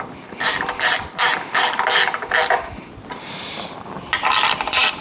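A hand ratchet clicking in quick short strokes, about three a second, as the oil drain pass-through fitting on an outboard's upper casing is tightened. It stops for about a second and a half near the middle, then starts again.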